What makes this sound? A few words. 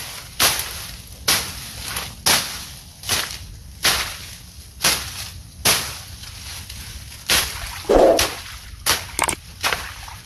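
knocking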